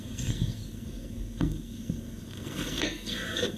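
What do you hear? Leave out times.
Kitchen knife slicing through fresh strawberries on a wooden cutting board, with three sharp knocks as the blade meets the board and softer cutting sounds between them.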